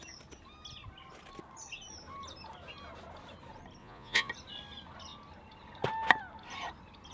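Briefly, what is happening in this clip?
Birds calling.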